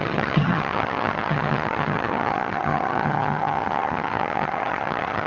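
Audience applauding, with one sharp thump about half a second in.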